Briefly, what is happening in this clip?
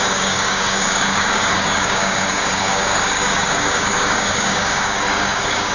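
AgustaWestland AW139 twin-turbine helicopter running on the ground with its main rotor turning.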